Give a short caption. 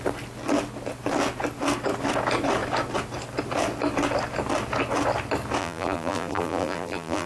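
Close-miked chewing of cucumber gimbap: crisp, crunchy bites of fresh cucumber and rice.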